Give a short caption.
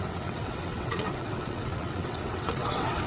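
Marinated beef slices sizzling and bubbling in a nonstick pot.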